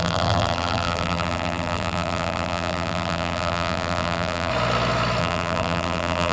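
Tractor's diesel engine running steadily, a low hum with a higher drone over it.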